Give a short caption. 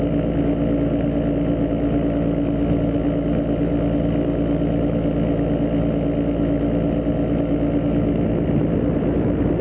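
Engine of an open-frame ultralight aircraft running steadily in cruise flight, a continuous drone with propeller and wind noise.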